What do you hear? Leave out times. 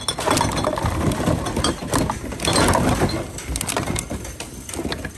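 Empty plastic drink bottles and cans clattering and crinkling against each other as a hand rummages through them in a cardboard box.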